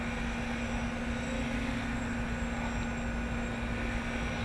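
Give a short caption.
A 550-size quadcopter with 900 kV motors and E-props flying.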